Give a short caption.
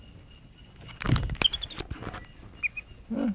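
Capuchin monkey giving a few short high chirps.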